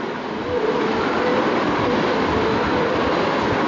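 Steady mechanical hum of background machinery, even and unbroken, with a faint held tone in it.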